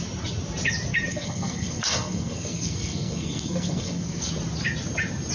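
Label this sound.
birds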